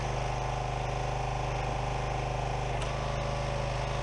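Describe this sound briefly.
Small gas engine of a Craftsman 27-ton log splitter running steadily while its hydraulic ram splits a large firewood round, with a few sharp cracks along the way.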